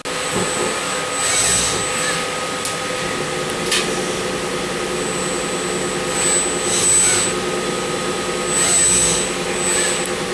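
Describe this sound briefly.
Laboratory automation machinery running. A microplate liquid dispenser works briefly with a few short tones.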